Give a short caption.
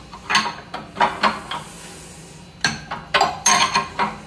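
Steel combination wrench clinking on the bolt head of a bearing puller's forcing screw, about a dozen short irregular metal clicks as it is turned stroke by stroke and refitted. The puller is drawing the top spindle bearing up off a drill press spindle.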